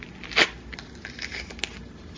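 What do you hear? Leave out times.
Chef's knife cutting through an orange and knocking on a bamboo cutting board.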